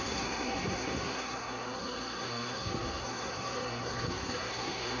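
A heat pump outdoor unit running with a steady mechanical hum while its ice-packed coil thaws. A few soft knocks come through.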